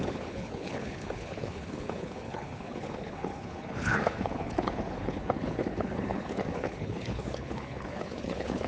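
Small plastic wheels of a toddler's ride-on scooter rolling over rough asphalt: a steady gritty rolling noise with scattered small ticks.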